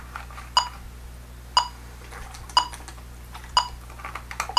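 Metronome clicking a steady beat, about one sharp click a second.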